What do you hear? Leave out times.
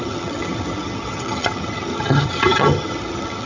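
Mostly near silence.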